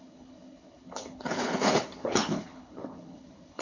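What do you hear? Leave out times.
A utility knife slicing through packing tape on a cardboard box in several short strokes, with the cardboard scraping and rustling. A low steady hum runs underneath.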